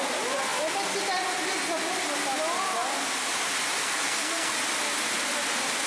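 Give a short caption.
Water running steadily through a concrete fish-rearing tank at a salmon hatchery, with indistinct voices talking over it throughout.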